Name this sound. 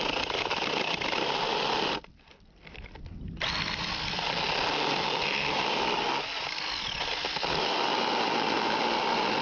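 chainsaw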